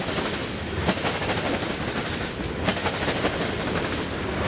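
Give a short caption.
Freight cars rolling past close by at speed: a steady rumble and rattle of steel wheels on rail, broken by frequent sharp clacks as wheel sets pound across the diamond.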